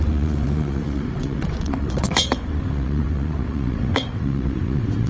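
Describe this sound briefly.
Steady low engine-like hum from the outdoor surroundings.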